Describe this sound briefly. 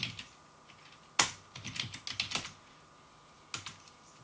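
Keystrokes on a computer keyboard typing into a setup prompt.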